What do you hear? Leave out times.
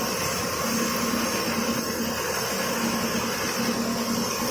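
A rotating stainless-steel drum machine running.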